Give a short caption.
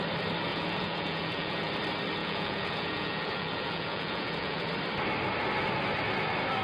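Kraft paper slitter-rewinder running loudly and steadily as it cuts and winds paper.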